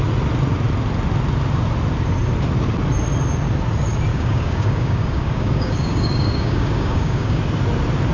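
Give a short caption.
Steady road traffic noise from dense city traffic: a continuous low rumble of engines and tyres, with a few faint short high tones.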